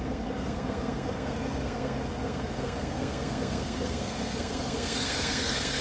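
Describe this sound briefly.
A train double-headed by a steam locomotive and a diesel locomotive pulling out.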